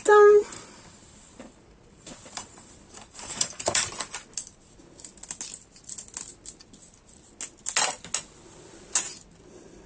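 Handling a strip of kraft paper on a cutting mat: light paper rustles and scattered small clicks and taps, the sharpest about four seconds in and a few more near the end.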